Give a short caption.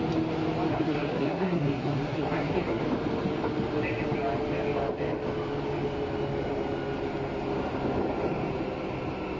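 Running sound inside an Izu Kyuko 8000 series electric train: the steady low-pitched tones of its Hitachi-built chopper control and traction motors over the rumble of the wheels on the rails.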